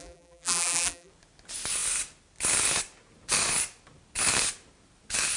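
Aerosol can of Ideale cocoa butter velvet spray hissing in short bursts, each about half a second long and about one a second apart, as it is sprayed in repeated passes.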